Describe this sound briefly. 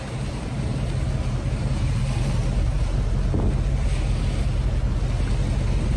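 Wind buffeting the microphone on an open boat deck over a boat's engine running and waves washing along the hull.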